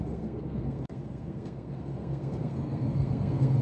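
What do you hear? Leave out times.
Diesel train running, heard from inside the carriage: a steady low engine drone over rail and wheel noise.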